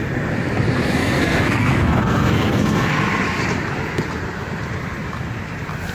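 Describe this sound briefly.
A vehicle passing by.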